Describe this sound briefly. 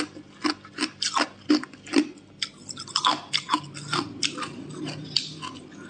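A person biting and chewing hard clear ice.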